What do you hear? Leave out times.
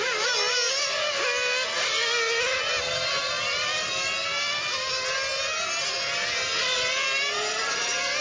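Several 1/8-scale nitro on-road RC race cars' small glow engines running at high revs together, their pitches repeatedly climbing and dropping as the cars accelerate down the straights and brake for corners.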